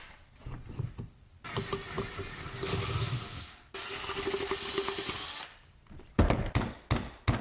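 Cordless drill running in two bursts of about two seconds each, boring into the plastic end of a caulk tube. Then a quick series of sharp hammer blows, about three a second, driving a large nail down into the tube.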